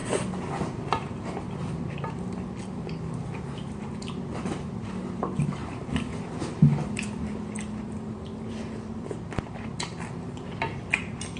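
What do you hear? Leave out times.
Close-miked chewing of a mouthful of seafood curry and rice, with small wet mouth clicks and smacks scattered throughout.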